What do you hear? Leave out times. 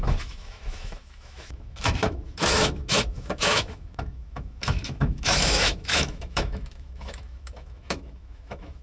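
Irregular knocks, clicks and scraping of hand tools and plastic trim as the steering column and dashboard of an old Ford pickup are taken apart, with several louder scraping bursts along the way.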